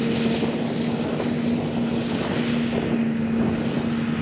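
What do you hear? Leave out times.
Claas Jaguar 850 forage harvester running steadily while chopping corn for silage, a continuous machine drone with a steady hum that swells and fades slightly, as the chopped crop is blown from the spout into a truck alongside.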